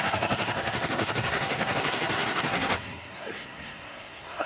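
Dump truck sound with a loud, fast, even pulse for about three seconds, then suddenly quieter with a short rising sound near the end before it cuts off.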